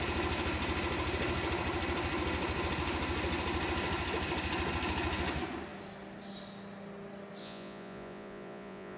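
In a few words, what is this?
vacuum pump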